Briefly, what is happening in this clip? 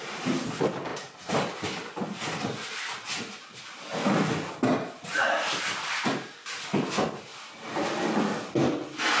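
A heavy peeled log being handled and stood upright: irregular wooden knocks and thuds as its ends bump the floor and timbers, with scraping and rubbing of wood on wood.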